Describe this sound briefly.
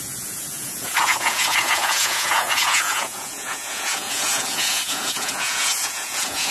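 A loud, steady hiss, like a spray or jet of air, that swells and eases.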